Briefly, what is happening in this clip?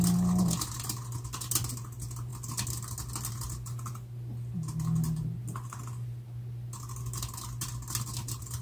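Typing on a computer keyboard in bursts of quick key clicks.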